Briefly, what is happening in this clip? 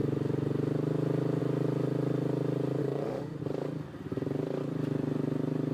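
Vehicle engine idling.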